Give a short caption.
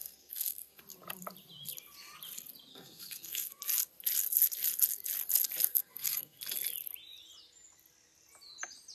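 A wooden spoon spreading and pressing minced meat across a baking tray.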